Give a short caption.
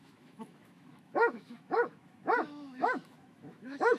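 A dog barking.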